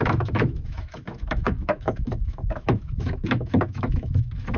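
Rapid, irregular taps and knocks in a small open boat, over a steady low rumble.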